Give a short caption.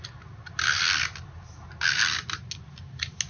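SNAIL tape runner laying adhesive on the back of a cardstock panel.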